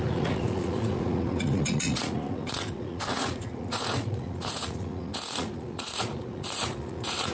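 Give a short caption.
Stick (arc) welding electrode on thin square steel tube.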